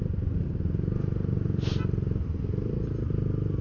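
Yamaha Vixion's single-cylinder four-stroke engine running steadily at low revs while the motorcycle creeps through heavy traffic. There is a brief hiss about two seconds in.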